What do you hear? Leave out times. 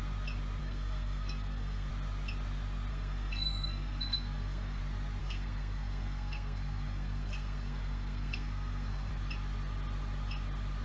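Therapy laser unit beeping steadily while it emits.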